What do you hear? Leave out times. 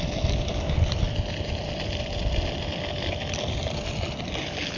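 Outdoor ambience dominated by wind rumbling on the microphone over a steady hiss, with a faint steady tone running underneath.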